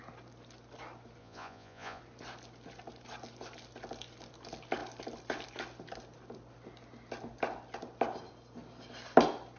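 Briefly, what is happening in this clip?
Small whisk stirring and scraping in a stainless steel bowl, mixing icing sugar and syrup into a thick icing.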